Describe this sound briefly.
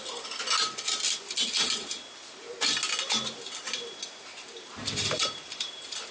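Steel tube and a cast-iron brake disc being handled and positioned on a steel bench: scattered metallic clinks and knocks.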